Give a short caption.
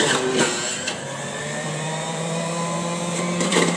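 Panasonic MJ-J176P juicer's motor running steadily with a grinding whir.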